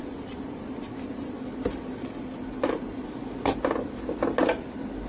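Light clicks and taps of a hand-soldering job on a circuit board: a couple of single clicks, then a quick cluster of taps about three and a half seconds in, over a faint steady low hum.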